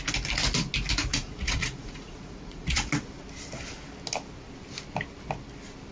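Computer keyboard typing: a quick run of keystrokes over the first two seconds, then a few scattered clicks.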